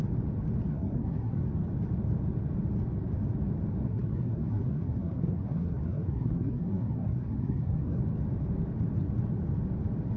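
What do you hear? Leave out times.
Airbus A330-300 jet engines at takeoff thrust with runway rumble, heard from inside the cabin over the wing during the takeoff roll: a steady, deep rumble at even loudness.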